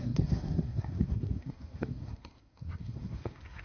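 Low, choppy rumbling on a phone's microphone, strongest for the first second and a half and then dying down, with a few light clicks after.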